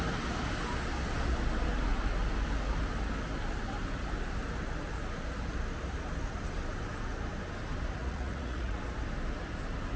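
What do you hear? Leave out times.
City street traffic: engines and tyres running steadily.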